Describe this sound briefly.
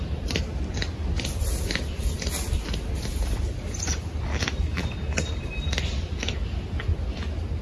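Superb lyrebird scratching and raking through dry leaf litter.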